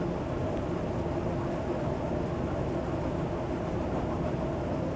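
GAM mini combine harvester running with its thresher engaged: the engine and spinning threshing drum make a loud, steady mechanical running noise with a constant hum in it.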